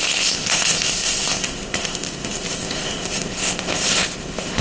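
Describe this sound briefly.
Plastic wrapping on a pack of comic books being torn open and crinkled by hand.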